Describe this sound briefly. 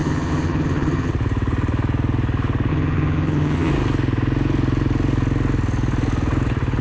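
Off-road motorcycle engine running steadily during a ride.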